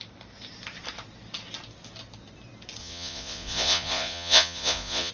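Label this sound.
foil wrapper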